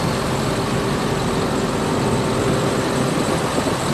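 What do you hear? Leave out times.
2008 John Deere 7630 tractor's six-cylinder diesel engine idling steadily.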